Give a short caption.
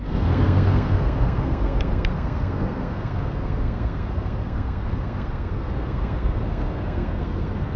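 Outdoor street noise with vehicle sound.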